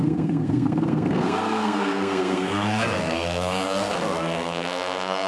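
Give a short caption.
150 cc drag bikes with horizontal-cylinder 'sleep' engines revving hard.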